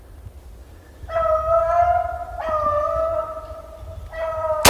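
A beagle bays three times, two long bays and then a short one. Near the end comes a loud gunshot that rings out through the woods.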